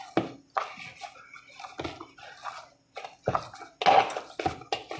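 Hands kneading soft, oiled dough in a bowl: irregular wet squelches and soft knocks, the loudest about four seconds in.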